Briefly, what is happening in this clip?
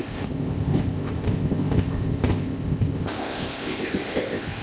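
Amaravati Express passenger train running, heard from on board: a steady rumble and rattle with the wheels clacking over the rail joints.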